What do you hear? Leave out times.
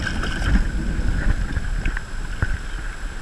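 Strong wind buffeting the microphone over sloshing shallow water, with a few small sharp splashes.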